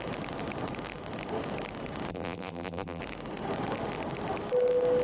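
Airbus A320 cabin noise during the descent to landing: a steady rush of airflow and engine noise. About four seconds in, a single clear tone starts sharply and then fades over about a second.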